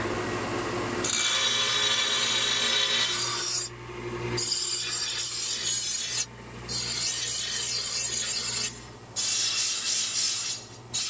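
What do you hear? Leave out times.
Steel sword blade pressed against a spinning grinding wheel in repeated passes: bouts of harsh, hissing grinding that cut off suddenly between passes, over the steady hum of the grinder motor.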